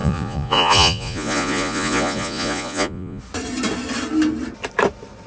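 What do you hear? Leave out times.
Stainless steel pot and lid clinking and knocking on a gas hob.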